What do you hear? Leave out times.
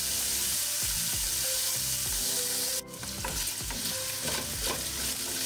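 Diced pork sizzling as it pan-fries in a little oil, browning toward golden.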